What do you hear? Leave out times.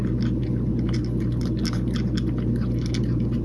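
A cat crunching dry kibble: a rapid, irregular run of crisp crunches as it chews, over a steady low hum.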